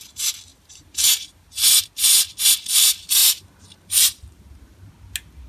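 Aerosol carburettor cleaner sprayed in about nine short hissing bursts through a red extension straw into the jet passages of a lawn mower carburettor, to blast the passages clear. Two sharp clicks follow near the end.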